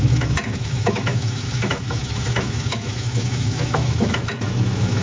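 Sliced onions and green chillies sizzling in butter in a steel pan, stirred with a spatula that scrapes and taps against the pan many times at an uneven pace, over a steady low hum. The onions are being lightly sautéed to take off their rawness.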